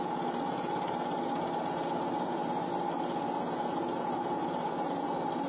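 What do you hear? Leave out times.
Film projector running: a continuous fast mechanical clatter over a steady hum, unchanged throughout.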